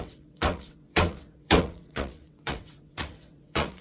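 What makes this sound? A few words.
cup knocking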